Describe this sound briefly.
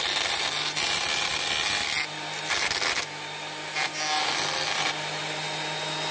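DeWalt planer-thicknesser running with a steady motor whine, its cutterhead shaving wood as a board feeds through. The cutting noise shifts and briefly stutters several times as the stock passes the knives.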